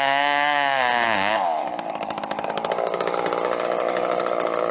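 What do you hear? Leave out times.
Husqvarna chainsaw cutting a board from a block of wood at full throttle, its pitch wavering and dipping as the chain bites.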